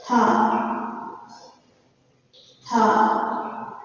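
A woman's voice twice drawing out a long syllable, about two and a half seconds apart, each held on one pitch and fading away: a Hindi letter sounded out slowly as it is taught.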